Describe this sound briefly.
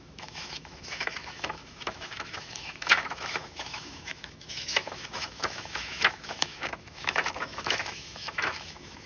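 Paper pages of a handmade junk journal being turned and handled: soft, scattered rustles and crackles of stiff paper.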